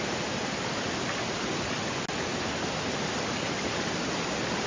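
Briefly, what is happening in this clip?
Waterfall: falling water making a steady, unchanging rush.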